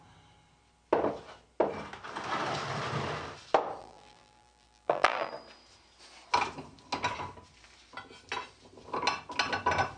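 Flat steel bar knocking and scraping against the jaws of a bench vise as it is set in place, a few sharp clanks with a rough scrape between them, then a run of quicker metallic clinks as the vise handle is worked to clamp it.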